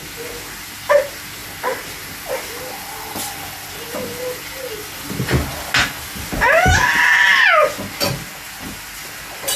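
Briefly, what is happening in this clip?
Repeated high-pitched, wavering cries: about five drawn-out calls whose pitch rises and falls.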